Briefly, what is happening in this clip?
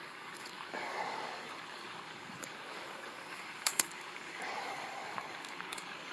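Handling noise from a phone rubbing against a shirt sleeve and bare arm: a steady rustling hiss with a few sharp clicks.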